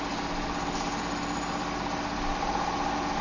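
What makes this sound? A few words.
elevator motor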